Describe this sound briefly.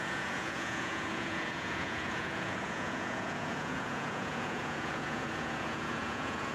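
Maxxi Bimo 102 tracked combine harvester's engine running steadily as the machine drives along.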